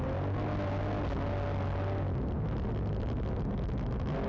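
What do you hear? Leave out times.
Car engine heard from inside the cabin while driving on a snow-covered road. The engine pitch climbs steadily and drops back several times, as the revs rise through gear changes, over loud constant road and tyre noise.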